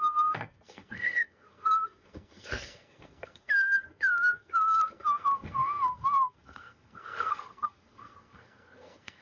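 A person whistling a tune in short held notes, with a run of notes stepping down in pitch about four seconds in. Brief rustling of bedding and handling noise in between.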